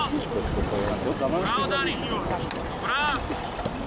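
Several high-pitched shouts from young footballers on the pitch, over wind rumbling on the microphone. A single sharp knock comes a little past two-thirds of the way through.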